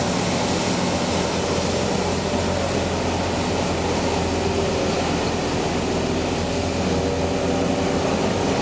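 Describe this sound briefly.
Compact street sweeper running steadily: a continuous mechanical drone from its engine and sweeping gear, with a steady whine running through it.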